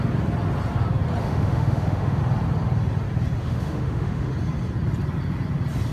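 Steady low background rumble, with a faint short call gliding down in pitch about three and a half seconds in.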